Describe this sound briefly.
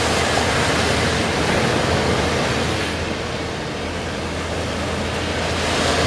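Waves breaking and surf rushing, with wind buffeting the microphone and a low steady hum underneath.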